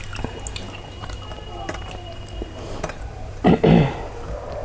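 Eating sounds: soft chewing and small mouth clicks. About three and a half seconds in there is a short louder noise as fingers tear a chira parotha against a steel plate.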